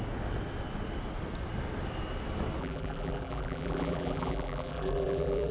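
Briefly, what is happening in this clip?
Triumph Street Triple's inline three-cylinder engine running on the road under heavy wind rush on the microphone.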